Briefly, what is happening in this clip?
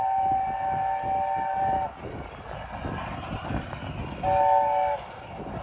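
LNER A4 Pacific 60009 Union of South Africa sounding its chime whistle, several notes at once.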